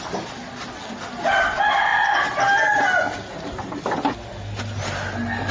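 A rooster crowing: one long call about a second in, the loudest sound here. A few sharp knocks come near the end.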